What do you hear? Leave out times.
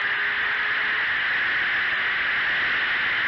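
Sport motorcycle engine accelerating hard through several upshifts, its pitch climbing and dropping back at each gear change.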